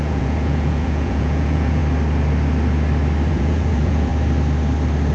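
Steady city background noise: an even rushing sound with a constant low hum beneath it, from traffic and machinery.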